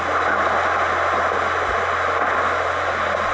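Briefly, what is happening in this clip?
Steady radio hiss from an open communications loop, with a faint steady hum underneath.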